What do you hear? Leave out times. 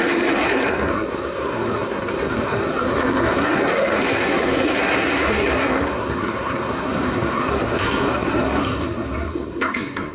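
Benchtop drill press running, its bit grinding down through a knife's wooden handle scales and metal handle pins, with the cutting noise swelling louder in several stretches over a steady motor hum.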